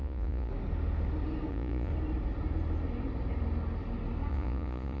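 Steady low rumble of an idling diesel train's engine, with faint station background noise over it.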